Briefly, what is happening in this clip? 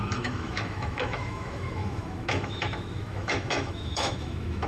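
Low room hum with scattered light clicks and taps, about a dozen of them at irregular intervals.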